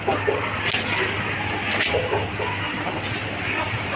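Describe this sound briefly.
Chickens clucking faintly in the background.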